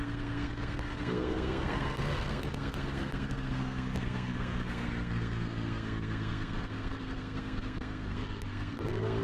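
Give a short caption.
Ducati Panigale V4S superbike's V4 engine under way.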